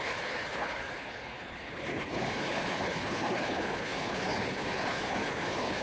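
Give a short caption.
Electric InterCity 225 express, a Class 91-hauled set of Mk4 coaches, approaching and running through the station at speed without stopping.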